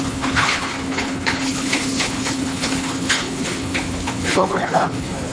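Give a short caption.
A dosa frying in ghee on a hot griddle, sizzling, with repeated metal scrapes and clinks of a spatula against the pan over a steady low hum.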